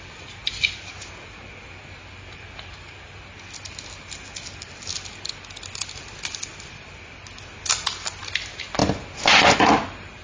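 A thin coloured outer layer being peeled and scraped off a bar of soap with a snap-off utility blade: scattered small crackles and scrapes, then a dense, louder run of scraping strokes about a second before the end.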